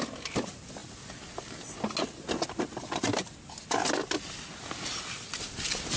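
Scattered clicks and metal rattling of gear being rummaged through in a box to get a small gaff hook out, with a cluster of louder clatters around the middle.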